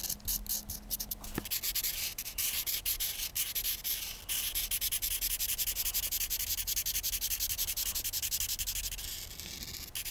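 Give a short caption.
A colouring tool rubbing on paper in quick back-and-forth strokes.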